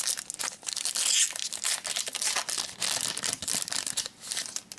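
Foil trading-card pack wrapper being torn open and crinkled by hand: a dense run of crackling, tearing sounds that dies down near the end.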